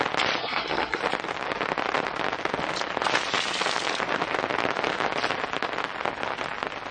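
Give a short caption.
Heavy rain falling on the roof of a Dodge Sprinter camper van, heard from inside: a dense, steady patter of countless drops on the metal.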